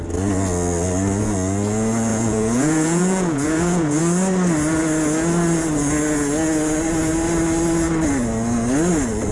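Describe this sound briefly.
A Derbi Senda 50cc two-stroke single-cylinder engine with an aftermarket Enox exhaust, running hard under load up a dirt hill. The revs dip and pick up again several times as the throttle is worked.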